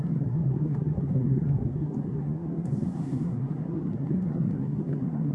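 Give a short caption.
Steady road and engine noise inside a moving car's cabin: a low rumble, with a few brief hisses.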